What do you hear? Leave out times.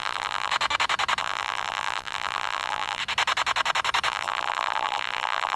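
Spirit box sweeping through radio stations.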